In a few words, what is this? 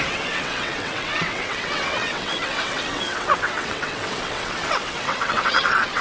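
seabirds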